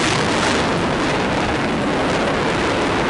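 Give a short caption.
HAL Tejas fighter's single GE F404 turbofan heard from the ground as the jet flies overhead.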